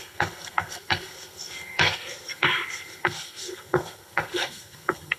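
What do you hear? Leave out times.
Chalk on a chalkboard as a sentence is written by hand: faint, irregular short taps and scratches of the chalk strokes.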